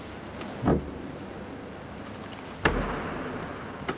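A dull thud about a second in, then a sharper knock with a short ring near three seconds: a kit bag being set into a hull-side locker and the locker hatch being shut.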